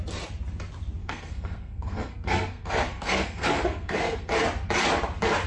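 Paint being rubbed onto a heavily textured canvas: a run of short, scratchy strokes, about two a second, in the second half after a few scattered ones.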